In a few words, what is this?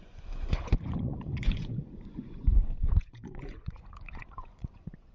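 water splash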